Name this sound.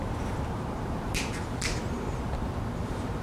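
hand tools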